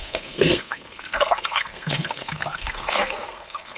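Shallow pond water splashing and trickling, with scattered sharp little splashes and knocks, as fish are caught in it by hand.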